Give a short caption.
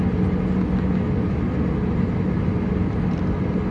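Steady cabin noise of an Airbus A320 in flight, heard from a seat over the wing: the drone of the jet engines mixed with rushing airflow, with a steady low hum underneath. It holds level throughout.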